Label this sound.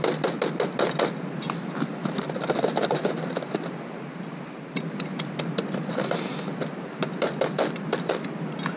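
knocks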